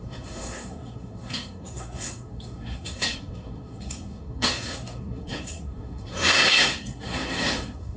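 Handling noises from rocks and tools being set down and moved: scattered clicks and knocks, with a louder, short noisy rush about six seconds in and a weaker one just after.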